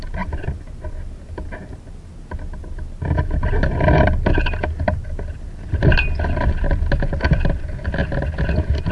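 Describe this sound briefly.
Wind gusting over a hang glider on launch and buffeting the glider-mounted camera's microphone, with irregular rustles and knocks.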